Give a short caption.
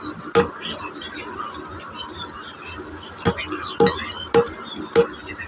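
Curved knife chopping into chicken carcasses.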